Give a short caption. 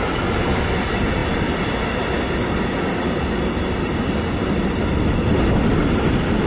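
A train moving along the track.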